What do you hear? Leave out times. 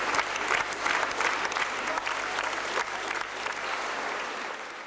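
Theatre audience applauding.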